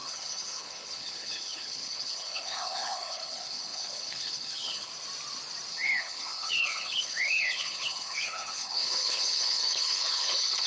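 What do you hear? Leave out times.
Forest ambience: a steady high insect drone with scattered bird calls.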